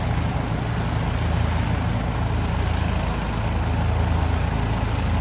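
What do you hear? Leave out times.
Medical helicopter's engine and rotor running on the ground ahead of lift-off.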